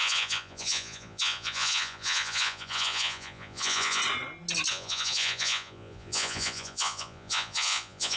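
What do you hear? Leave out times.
Ceramic bowls and plates clinking against each other and against the wire racks as they are loaded into a dishwasher drawer.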